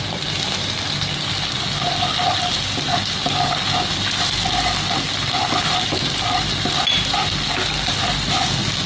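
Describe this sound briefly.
Browned onions and curry leaves sizzling steadily in a wok, with a wooden spatula stirring and scraping through them.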